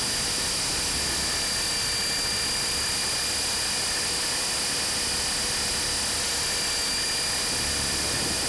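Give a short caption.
E-Sky Honey Bee King 3 electric RC helicopter's motor and rotor, heard from a camera mounted on the helicopter. The motor spools up from a standstill.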